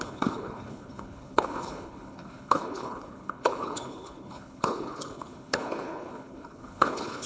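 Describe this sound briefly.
Tennis rally on an indoor hard court.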